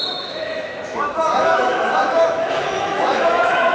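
People shouting in a large hall, the voices growing louder about a second in.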